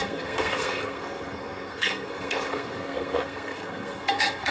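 A spoon stirring chicken and ginger-garlic paste in a pot of hot oil, with a few sharp clinks and scrapes against the pot: one near the start, one about two seconds in, and a quick cluster near the end.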